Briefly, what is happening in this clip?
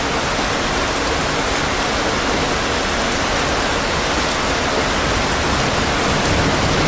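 Steady rainfall.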